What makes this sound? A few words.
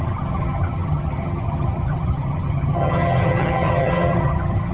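train horn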